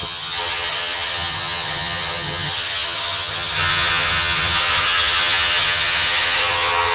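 Corded angle grinder cutting through steel bracing, a steady grinding hiss that gets louder about three and a half seconds in as the disc bites harder. The motor's whine dips and recovers under load, then falls steadily in pitch near the end.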